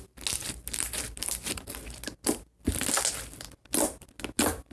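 Freshly made slime squeezed and worked between the hands, giving an irregular run of wet clicks, crackles and pops.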